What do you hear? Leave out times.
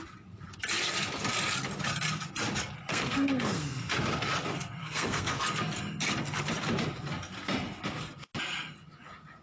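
Concrete-pouring work: buckets of wet concrete handled and a trowel scraping concrete into rebar mesh, with repeated scrapes and knocks over a steady low engine hum.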